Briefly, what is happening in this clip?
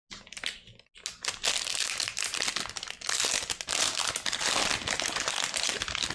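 Trading-card pack wrapper crinkling as it is torn open and pulled off by hand.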